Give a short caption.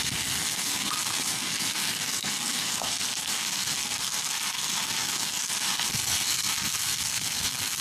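Fat sizzling steadily in a steel frying pan on a camping stove.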